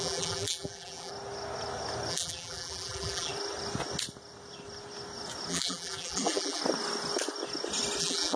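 Hoof nippers snapping through a horse's front hoof wall during a trim: six sharp snaps, one every second and a half to two seconds, over a steady background of insects.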